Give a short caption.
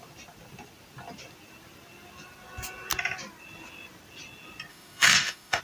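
Sharp clicks and snaps, about a dozen at uneven intervals, as a capacitor's leads are touched to the output of a home-built, microcontroller-controlled switch-mode power supply. Between them a faint whine from the supply comes and goes, rising a little in pitch each time.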